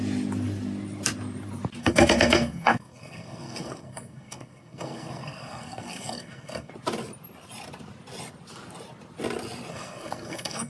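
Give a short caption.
Hand tools and pine boards being handled on a wooden workbench: scattered knocks, clicks and light scrapes.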